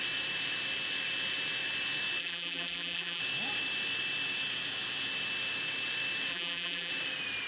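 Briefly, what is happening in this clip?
Laguna Fusion F2 hybrid table saw running on its very first start-up: a loud, steady high-pitched whine from the motor and spinning blade at full speed.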